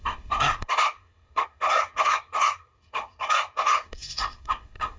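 Chickens clucking: a quick run of short calls, about four a second, from about a second in until about four seconds in, over a low steady hum at the start and end.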